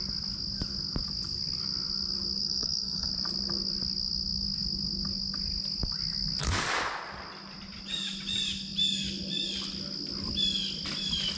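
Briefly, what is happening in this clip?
Woodland insects, crickets and katydids, keep up a steady high drone.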